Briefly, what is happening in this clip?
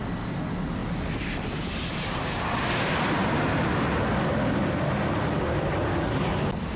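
Jet engine noise on an aircraft carrier's flight deck from F/A-18 Super Hornets: a loud, continuous roar with a high turbine whine that bends in pitch.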